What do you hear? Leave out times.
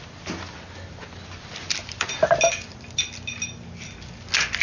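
Light glass-and-metal clinks and rattles as a bare light bulb is handled and screwed into its hanging socket.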